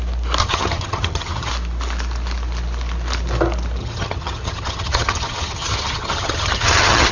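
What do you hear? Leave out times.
Plastic wrapping and a fabric drawstring bag rustling and crinkling as a tripod is slid out and handled.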